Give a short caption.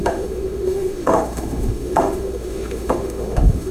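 A spoon knocking and scraping against a bowl as food is spooned into a serving dish.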